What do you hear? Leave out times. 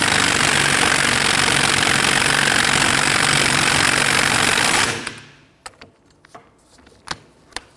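Pneumatic impact wrench hammering on the screw of a C-frame ball joint press, forcing the old upper ball joint out of the steering knuckle.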